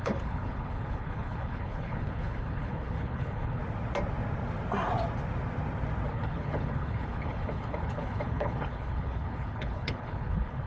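Steady low rumble of outdoor background noise, with a few sharp clicks as a rubber lower radiator hose is worked onto the radiator outlet and its clamp is set with pliers.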